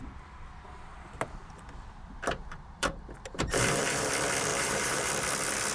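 Cordless electric ratchet running steadily for about three seconds as it spins a 14 mm nut off the rear strut's top mount. Before that come a few light clicks and knocks as the socket is fitted onto the nut.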